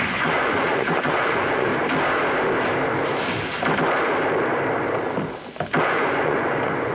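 Loud, sustained crashing and rumbling from a western film's action scene, with a couple of sharp cracks about five and a half seconds in.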